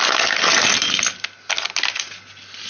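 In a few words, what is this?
foil bag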